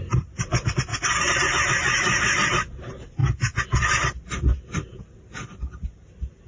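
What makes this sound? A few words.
fork and scraper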